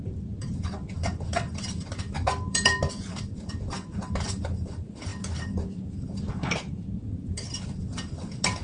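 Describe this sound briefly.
A table knife scraping and clicking against a ceramic mixing bowl as it cuts milk into flour to bring scone dough together, in irregular strokes.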